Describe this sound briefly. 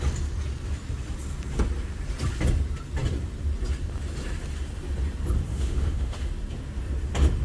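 KTM Senandung passenger train rolling along the track, heard from inside the carriage: a steady low rumble with irregular sharp knocks as the wheels pass over rail joints.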